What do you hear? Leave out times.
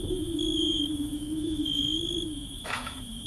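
Insects chirping.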